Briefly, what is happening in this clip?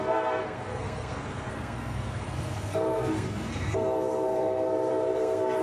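Amtrak Coast Starlight approaching behind GE P42 diesel locomotives.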